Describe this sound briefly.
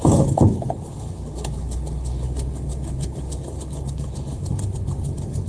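Pozidriv screwdriver tightening the rotor screw on a Honda B18 distributor: light metal clicks and scrapes.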